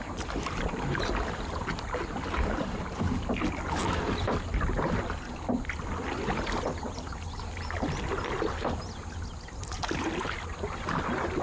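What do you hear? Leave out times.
Kayak paddling on a river.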